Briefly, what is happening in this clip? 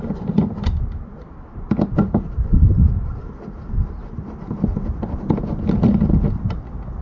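Metal mounting bracket and bolts being handled and fitted onto a plastic kayak hull: a scatter of short clicks, taps and knocks, some sharp, over low handling rumble.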